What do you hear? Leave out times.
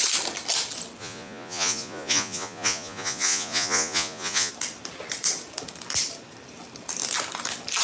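Plastic wrapping of a Zuru Mini Toy Brands surprise capsule being torn open and crinkled, a run of sharp crackles and rips.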